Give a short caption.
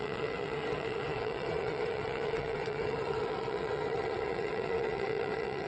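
Pet grooming dryer blowing steadily: a constant rush of air over an unchanging motor hum.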